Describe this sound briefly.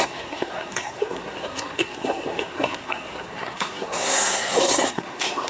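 A person eating close to the microphone.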